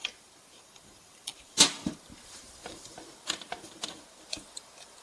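Small metal parts of a Holley 94 carburetor being handled: a series of light clicks and knocks of metal on metal and on a sheet-metal tray, the loudest about two seconds in.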